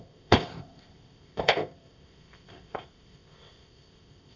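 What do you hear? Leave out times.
Hammer striking a steel gearbox shaft clamped in a bench vise: scattered single blows.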